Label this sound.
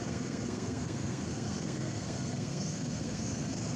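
engine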